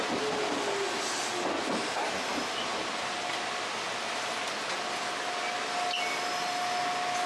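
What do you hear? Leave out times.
Inside a Meitetsu electric commuter train car by the doors: the car runs along the rails with a steady rumble and some knocks and clatter.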